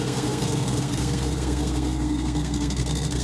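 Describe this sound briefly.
Big American V8 engines running at low revs, their note and loudness changing several times as different cars come and go.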